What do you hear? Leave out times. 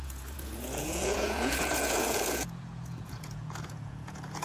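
Scooter wheels rolling and scraping on skate park concrete.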